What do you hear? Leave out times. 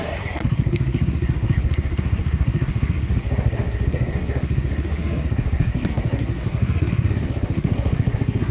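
Street noise.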